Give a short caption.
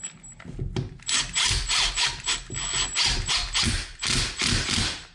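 Cordless impact driver hammering on the bolts of a Hydro Gear hydraulic drive pump in two long runs of fast, even rattling strokes, with a few shorter bursts. Separate sharp knocks of metal parts on the bench fall between the runs.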